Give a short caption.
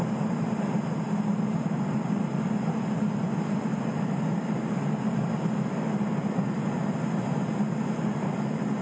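Steady drone of the Cessna P210 Silver Eagle's Rolls-Royce 250 turboprop engine and propeller in flight, heard from inside the cockpit.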